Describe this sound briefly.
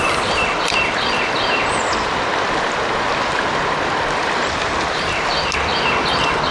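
Steady rush of flowing creek water.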